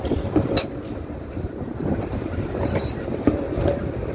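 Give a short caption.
Articulated tram passing close by at low speed: steel wheels rumbling on the rails, growing louder as the bogies come past, with a faint steady whine and a few sharp clacks from the wheels.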